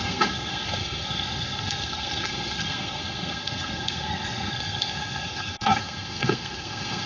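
Dumplings frying in hot oil over a coal fire: a steady sizzle, broken by a few sharp clicks and knocks, the loudest about five and a half seconds in.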